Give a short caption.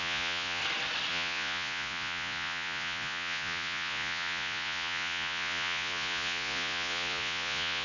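HO scale model trains running on track laid on a wooden floor: a steady rushing rattle of metal wheels on the rails with a faint motor whine.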